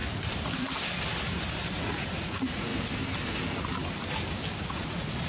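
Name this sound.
outdoor ambience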